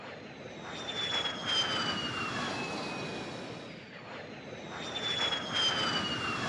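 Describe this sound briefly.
F-16 fighter jet passing low over a runway.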